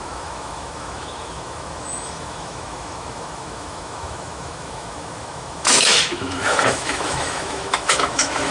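A .177 Air Arms Pro-Sport spring-piston air rifle fires once about five and a half seconds in, a single sharp crack, followed by several softer clicks and knocks.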